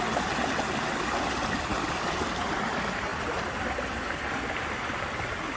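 Shallow creek running over rocks: a steady rush of flowing water.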